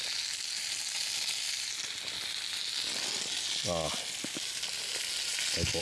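Sliced pork and bean sprouts sizzling steadily on a hot iron sandwich-griddle half over a gas burner, stirred with chopsticks. Two brief pitched sounds come through, about three and a half and five and a half seconds in.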